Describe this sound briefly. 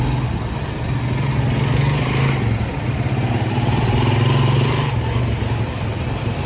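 Motorcycle engine running while riding, its pitch rising and falling with the throttle.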